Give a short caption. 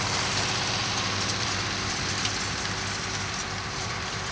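Diesel farm tractor engines working steadily under load in the field.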